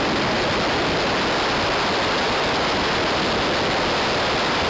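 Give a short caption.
Edge Marine Velocity LS 21-foot jet boat running at speed, heard from on board as a loud, steady rush of engine, water and wind buffeting the microphone.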